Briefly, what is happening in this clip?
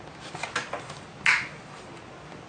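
Plastic back cover of a Samsung Galaxy Tab 3 tablet being pried open by hand and with a thin tool: irregular sharp plastic clicks and snaps as the case clips give.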